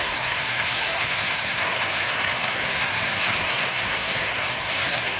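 00 gauge model train running on its track: a faint, steady rushing noise of wheels and motor as the wagons roll past.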